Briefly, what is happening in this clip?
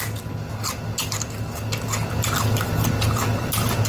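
A man biting into a whole jalapeño pepper and chewing it close to the microphone: irregular crisp crunches and mouth clicks.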